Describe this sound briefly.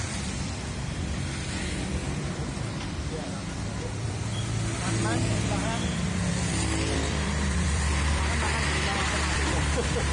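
Steady rushing background noise with a low rumble under it, and indistinct voices now and then.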